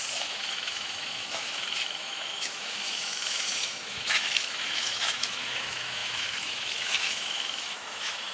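Steady high-pitched trilling of night insects, with a few sharp clicks and rustles, the loudest about four and seven seconds in.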